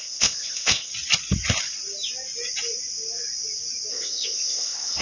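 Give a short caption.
Freshly caught fish flopping on the grass and being grabbed by hand.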